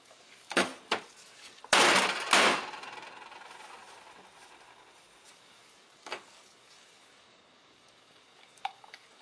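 Plastic pitchers and containers knocked and set down on a metal worktop: a couple of light clunks, then two loud ones about one and a half seconds in that ring on and fade away, and one more a few seconds later.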